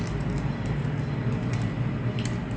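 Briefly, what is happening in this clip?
Light, irregular small metallic clicks and taps of a Favre Leuba alarm clock movement's parts (brass wheels and steel spring) being fitted by hand between its plates, over a steady low hum.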